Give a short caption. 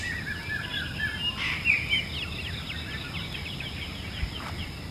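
Many small birds chirping throughout, quick short notes overlapping one another, with a few dull low thumps now and then.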